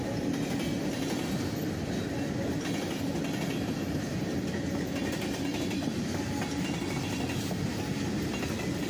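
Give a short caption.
A Norfolk Southern freight train's cars (covered hoppers, centerbeam flatcars, a tank car) rolling past at a steady speed. Their steel wheels make a continuous, even rumble on the rails.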